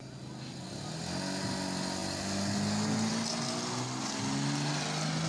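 Toyota Chaser JZX90's straight-six engine pulling away and driving past, getting louder toward the middle, with the engine note dropping about four seconds in. A steady rolling hiss of wheels on asphalt runs under it.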